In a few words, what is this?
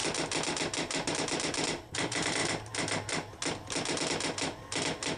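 typewriter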